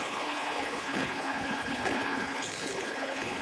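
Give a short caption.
Electric hand mixer running steadily, with a constant motor whine, its beaters churning butter, margarine and egg yolks in a glass bowl.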